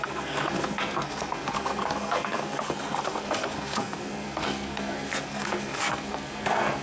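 Stiff clear plastic blister pack crackling and clicking in quick irregular bursts as it is pried and pulled away from its torn cardboard backing by hand.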